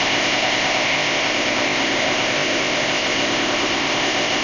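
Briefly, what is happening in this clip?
Brushed motors of a micro quadcopter whining steadily in flight over a constant hiss.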